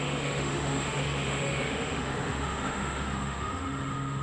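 Steady engine rumble and hum of motor vehicles, with a deeper low rumble swelling about halfway through.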